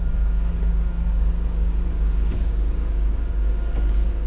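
Scania N250UD bus's 9.3-litre five-cylinder diesel idling, a steady low rumble heard from inside the driver's cab.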